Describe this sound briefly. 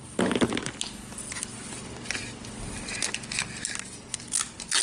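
Cloth duct tape being unrolled and pressed down along a board: scattered crackles and clicks.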